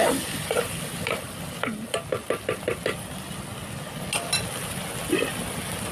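Ladle stirring tomato curry in a clay kadai: scraping and sharp knocks against the pan, with a quick run of about eight knocks a little past one and a half seconds in. Under it there is a faint steady sizzle from the simmering curry.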